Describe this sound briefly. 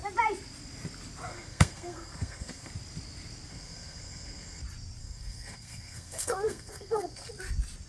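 Short stretches of voices, a child's among them, over a steady high insect chirring, with low rumbles on the microphone now and then and a few sharp clicks.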